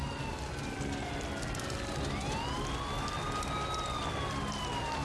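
Two emergency vehicle sirens wailing at once, their pitches slowly rising and falling past each other, over a steady low rumble.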